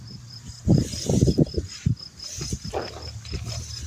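Steady high chirping at about four chirps a second, typical of a cricket, over irregular low thumps and knocks, the loudest about a second in and again near three seconds.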